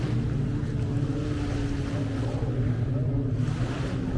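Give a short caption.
An engine running steadily at a low pitch that drifts slightly, over the wash of surf that swells and fades a couple of times.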